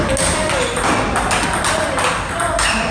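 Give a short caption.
Table tennis rallies: the ball clicking back and forth off the paddles and the table in quick, repeated sharp ticks.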